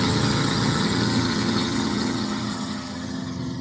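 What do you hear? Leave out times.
Portable fire pump's petrol engine running at high revs while it pumps water from the tank out through the hose lines.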